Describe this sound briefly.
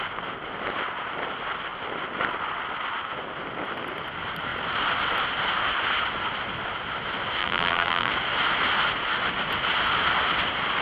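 Wind rushing over a moving action camera's microphone as a mountain bike rolls along a tarmac path, with steady tyre noise and occasional knocks from bumps.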